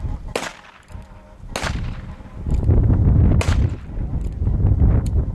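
Revolver fired five times, single sharp cracks one to two seconds apart. A low rumble starts halfway through and is the loudest sound.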